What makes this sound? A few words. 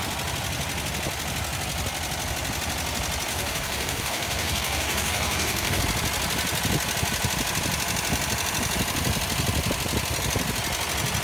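car engine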